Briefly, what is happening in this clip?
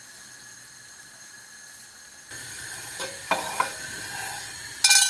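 Cooking at the stove: food sizzling and being stirred in a pot, with sharp clinks of a utensil against the pot, over a steady background hum.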